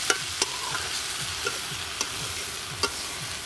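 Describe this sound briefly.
Chopped taro stolons (kochur loti) sizzling as they fry in oil in a large metal karahi, with a spatula scraping and clacking against the pan as they are stirred.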